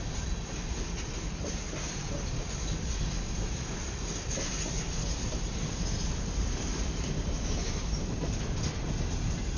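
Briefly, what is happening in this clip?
Freight cars of a long mixed-freight manifest train rolling past, a steady, unbroken rolling noise heaviest in the low end, with faint scattered clicks of wheels over the rails.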